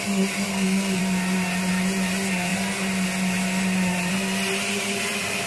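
Random orbital sander running steadily against body filler on a car fender: a steady low hum with a hiss over it.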